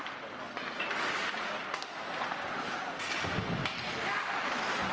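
Ice hockey play: skate blades scraping and rasping on the ice, with a few sharp clacks of sticks and puck, and a dull thump against the boards about three and a half seconds in.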